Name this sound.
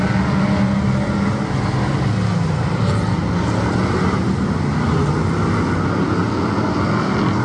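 car engine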